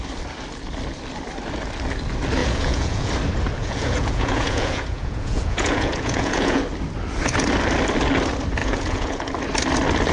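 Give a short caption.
Wind rumble on a GoPro's microphone over the noise of mountain-bike tyres rolling on a dirt trail, with short knocks and rattles from the bike; the tyre noise drops away briefly a few times.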